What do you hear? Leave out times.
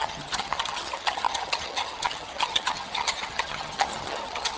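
Carriage horses' hooves clip-clopping on cobblestones.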